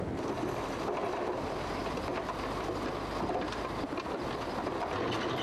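Steady rush of fast-flowing flood water under a running truck engine, with scattered clatter of rocks tipping from a dump truck's raised bed.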